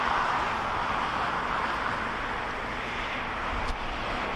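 Twin-engine jet airliner, an Airbus A321neo, at takeoff power: a steady roar of its engines as it lifts off and climbs out. A short tick about three and a half seconds in.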